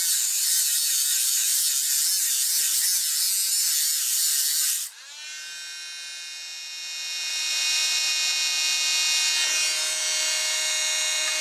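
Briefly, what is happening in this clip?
Dremel rotary tool with a cutting disc: a steady high motor whine.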